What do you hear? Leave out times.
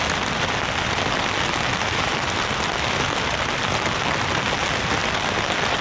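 Steady rain falling on a tarp tent, an even patter with an occasional louder drop.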